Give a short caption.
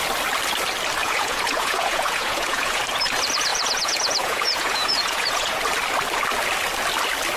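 Brook: a steady rush and trickle of shallow running water.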